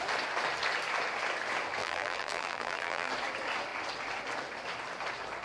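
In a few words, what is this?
applause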